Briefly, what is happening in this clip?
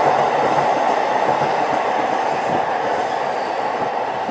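JR East Utsunomiya–Takasaki Line electric commuter train running along the tracks, its wheel and rail noise fading steadily as it draws away.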